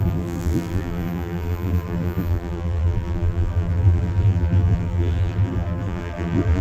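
Low, steady rumble of a car driving: engine and road noise heard from the moving car.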